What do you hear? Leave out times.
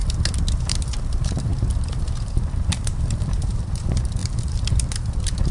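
Fire burning.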